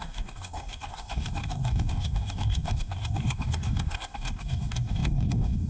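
A fast, even run of light clicks, several a second, over a low rumble; the clicking stops near the end.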